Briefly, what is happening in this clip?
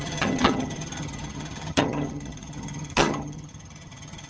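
Mazda T4000 truck's engine running steadily with the PTO engaged.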